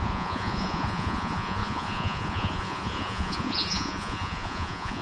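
Shallow forest creek water running steadily, with a few short bird chirps about two and a half to three and a half seconds in.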